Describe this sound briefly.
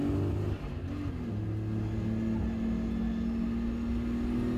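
Nissan 300ZX engine heard from inside the cabin while the car is driven at speed on a circuit. The revs climb steadily through each gear and fall sharply at a few gear changes or lifts off the throttle.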